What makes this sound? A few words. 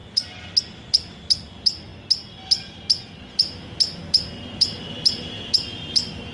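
insect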